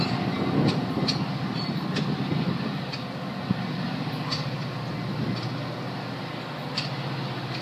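Metra commuter train rolling away over the rails: a steady rumble with scattered short, high clicks from the wheels and track.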